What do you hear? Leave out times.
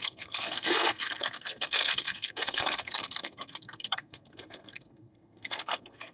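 Trading cards being flipped through and slid against one another by hand: a run of quick dry clicks and rustles.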